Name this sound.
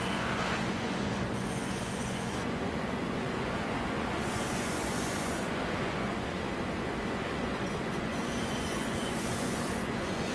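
grinding wheel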